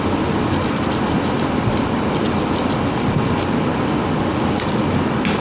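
Barred parakeet's beak nibbling at a strip of bird bread, making quick runs of tiny crisp clicks about half a second in and again near the middle, then two sharper single clicks near the end.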